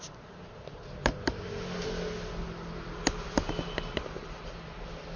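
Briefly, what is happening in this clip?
A scattered series of sharp clicks and taps, a dozen or so at uneven intervals, over a steady low hum.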